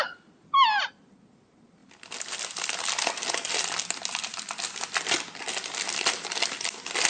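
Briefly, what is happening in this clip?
Crinkling and rustling of a clear plastic bag being torn open and handled.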